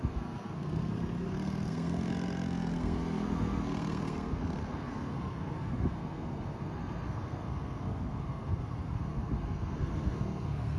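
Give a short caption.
Motorcycle engine and road noise heard from the rider's seat, the engine revving up and easing off as it rides in traffic.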